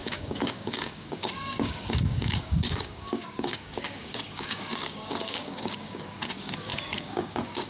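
Plastic measuring spoon stirring dry flour and salt in a stainless steel bowl, with irregular clicks and scrapes of the spoon against the metal.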